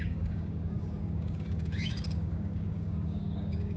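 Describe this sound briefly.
Small caged birds, budgerigars and finches, chirping.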